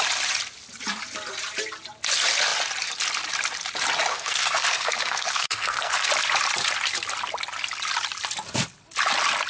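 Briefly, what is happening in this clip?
Water poured from a scoop over softened napa cabbage in a steel bowl, with hands rinsing and swishing the leaves; the pouring and splashing come in several spells.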